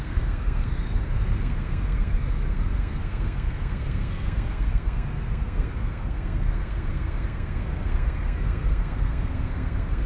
林森公園, Taipei City - Night in the park
Night in the park, Traffic Sound
Please turn up the volume
Binaural recordings, Zoom H4n+ Soundman OKM II